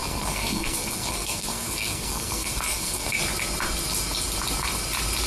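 Water dripping from a bamboo tea ladle into a ceramic tea bowl: a dozen or so small separate drops at irregular intervals, starting about half a second in, as hot water is added to the matcha for thick tea.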